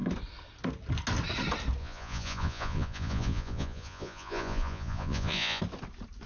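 Handling noises on a small fishing boat's deck: scattered knocks and clicks as a cooler lid is lifted and a towel is rubbed over the rubber mat. Water trickles and laps under a steady low rumble, with a brief hissing rustle about five and a half seconds in.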